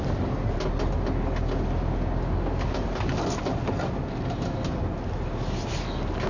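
Lorry's diesel engine running steadily at low speed during a slow manoeuvre, heard from inside the cab, with scattered clicks and a few short hisses.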